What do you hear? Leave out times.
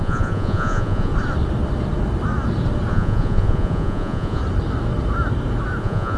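Crows cawing over and over in short calls, often paired or in quick runs, over a low rumbling background.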